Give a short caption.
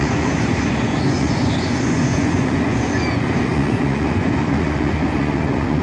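Double-stack freight train's container cars running away down the line: a steady rolling rumble of wheels on rail that slowly grows quieter as the train recedes.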